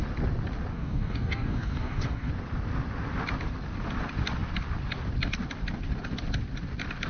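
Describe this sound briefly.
Wind rumbling on the camera's microphone as a mountain bike rides a dirt and gravel trail, with many scattered sharp clicks and rattles from the tyres and bike going over the rough ground.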